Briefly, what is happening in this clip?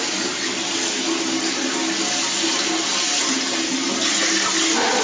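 Water from a bathroom sink tap running in a steady stream and splashing into a basin partly filled with water.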